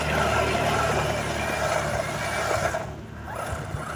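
Radio-controlled toy monster truck driving over dirt, its motor and gears whining steadily, briefly dropping off about three seconds in before picking up again.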